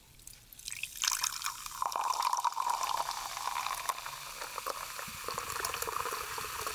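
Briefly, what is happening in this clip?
Can of Coca-Cola Zero Sugar.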